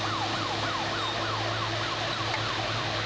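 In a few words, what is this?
fire engine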